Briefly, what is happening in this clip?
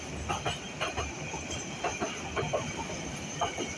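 Intercity passenger train coaches passing close by, their steel wheels clacking over the rail joints in a steady run of sharp knocks over a rolling rumble and hiss.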